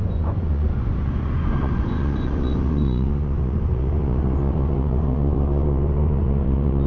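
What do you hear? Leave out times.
Motorcycle engine running with wind rushing and buffeting over the camera microphone at highway speed.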